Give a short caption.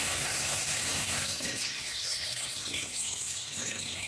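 Oil sizzling steadily in a cast-iron skillet under raw potato slices, with a few short knocks and scrapes from spooning and stirring.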